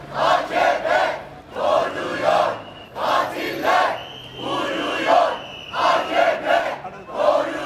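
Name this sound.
crowd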